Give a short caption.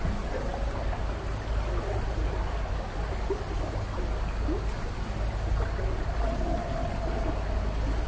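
Steady rushing, water-like noise.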